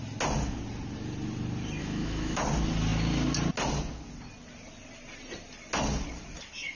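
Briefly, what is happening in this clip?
Hammers striking a billhook blank on an anvil during hand forging.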